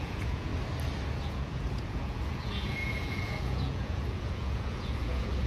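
Road traffic on a city avenue: a steady low rumble of car engines and tyres that grows louder near the end, with a brief high thin tone about two and a half seconds in.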